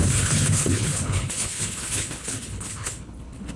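Dogs running in play: a rush of scrabbling paws and clicking claws on the floor, which dies away about two and a half seconds in.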